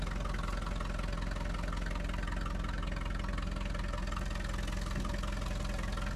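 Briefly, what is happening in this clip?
A vintage tractor engine runs steadily, heard close up while it tows a trailed disc harrow.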